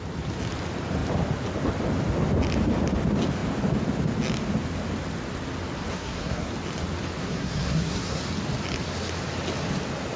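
Rain and traffic on a wet road: a steady rushing hiss with low rumbling and a few light ticks.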